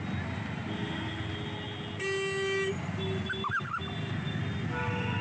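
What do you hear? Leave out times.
Heavy street traffic heard from an open auto-rickshaw.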